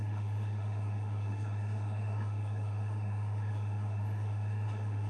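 John Deere 8410 tractor's six-cylinder diesel engine running steadily under load while pulling an air seeder through the field, a constant deep drone that holds its pitch throughout.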